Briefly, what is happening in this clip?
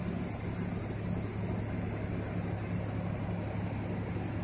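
Diesel engines of the mobile cranes running steadily as they hoist a precast concrete bridge girder: a constant low hum.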